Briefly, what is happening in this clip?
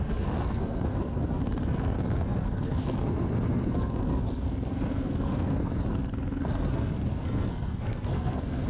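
Adventure motorcycle engine running steadily while riding off-road, under heavy wind noise buffeting the microphone.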